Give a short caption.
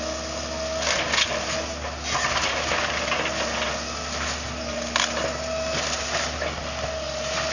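An excavator tearing down a wood-frame house: timber crunching and splintering, with a few sharp cracks. Underneath runs a steady, wavering tone from the excavator's engine and hydraulics.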